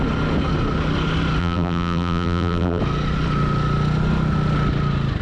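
TVS Apache RTR 200 4V's single-cylinder engine pulling steadily in first gear at low speed up a dirt slope, with a steady high whine over the engine note.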